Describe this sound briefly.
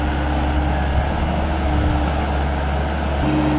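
Lonking CDM6060 excavator's diesel engine running steadily under working load while it digs, with a few sharp knocks from the bucket and arm.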